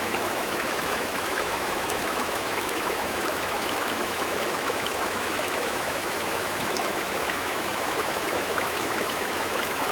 中路坑溪, 桃米里, Taiwan - Stream
small Stream
Zoom H2n MS+XY